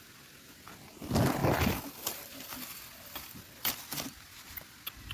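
Dry leaf litter and bamboo sticks rustling as a bamboo-and-string trap is handled. Near the middle come two sharp knocks about half a second apart, then light clicks.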